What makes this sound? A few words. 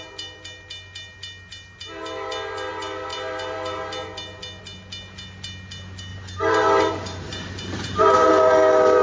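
train horn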